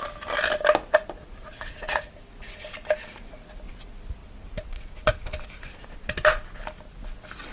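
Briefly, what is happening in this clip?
Hard plastic parts and a corrugated rubber hose of a Makita DX01 dust extraction attachment being handled and fitted together on a steel bench: scattered clicks and knocks with short bouts of rubbing.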